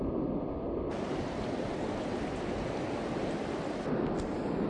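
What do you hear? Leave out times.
Fast, shallow river rapids rushing over rocks: a steady, loud rush of water.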